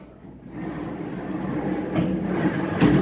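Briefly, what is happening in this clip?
Metal-framed pull-out bed with slats being slid out from under a sofa.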